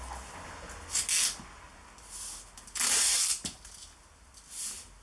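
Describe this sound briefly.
A hand trigger sprayer misting detailing product in about four short, loud hissing sprays, with quieter rubbing and handling sounds between them.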